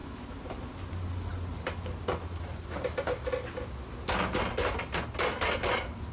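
Hard plastic shoe-rack shelf clicking and knocking against the rack's steel tubes as it is handled and pressed into place, with a few light clicks and then a quick run of loud knocks and rattles about four seconds in.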